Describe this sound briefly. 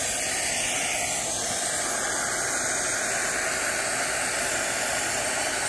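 Compressed air hissing steadily out of a loose air hose between two passenger rail carriages: an air leak from the disconnected hose coupling.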